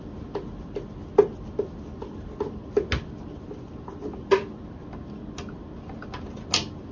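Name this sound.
screwdriver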